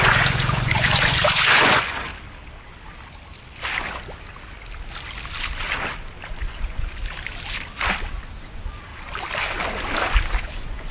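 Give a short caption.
Shallow muddy water sloshing and splashing in repeated noisy surges as a long-handled wire-mesh leech scoop is pushed through it and a person wades.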